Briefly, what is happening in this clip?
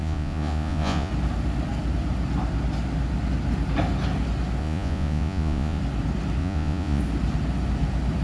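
Diesel engines of the cranes lifting a steel bridge girder running steadily with a low rumble.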